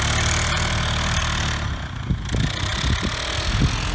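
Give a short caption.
ATV engines revving and running as the quads ride through snow.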